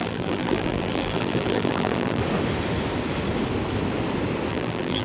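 Sea swell washing and foaming against a rock ledge, a steady rush of surf, with wind on the microphone.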